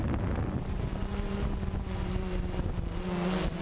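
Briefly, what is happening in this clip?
DJI Phantom quadcopter's four electric motors and propellers buzzing in flight, heard from the GoPro mounted on the drone itself, mixed with rushing wind noise on the microphone. The motor tones shift in pitch now and then as the drone climbs and turns.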